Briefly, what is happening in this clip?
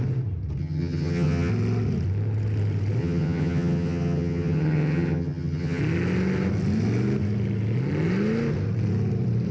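Several demolition derby car engines revving hard, over and over, their pitches rising and falling against one another.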